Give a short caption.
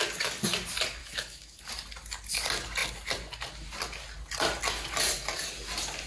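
A raccoon chewing and crunching food at close range, with irregular crackling bites.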